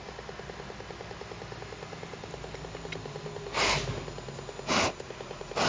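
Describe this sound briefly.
Three short puffs of breath blown at a blow-out LED candle, switching its flickering light off. A faint, steady pulsing buzz runs underneath.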